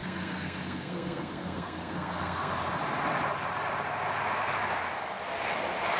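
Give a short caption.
HST passing at speed.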